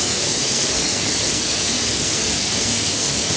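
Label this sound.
torch flame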